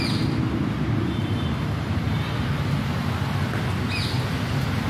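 Steady low outdoor rumble, with two short falling bird chirps, one just after the start and one about four seconds in, and a faint thin high call between them.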